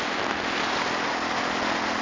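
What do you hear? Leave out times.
Suzuki DR350SE single-cylinder four-stroke engine running at cruising speed, heard from the bike with heavy wind rush over the microphone.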